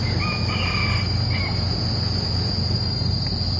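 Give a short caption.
Steady outdoor ambience: a low rumble underneath and a continuous high-pitched insect buzz.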